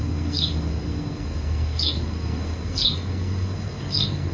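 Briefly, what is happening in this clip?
A bird chirping.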